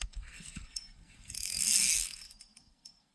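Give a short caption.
Fishing reel working in several stretches of rapid clicking and whirring, separated by short pauses.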